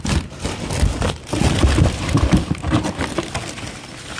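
Bubble wrap and tissue paper crinkling and rustling as hands unwrap an item from a packed box, with a sharp click just after the start.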